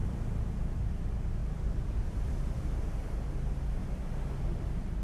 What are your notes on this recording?
sounds of the Baltic shore with almost continuous ship and air traffic